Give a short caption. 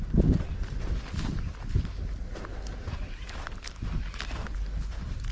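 Footsteps crunching steadily along a dry sandy, grassy path.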